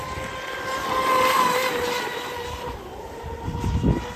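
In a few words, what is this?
RC boat motor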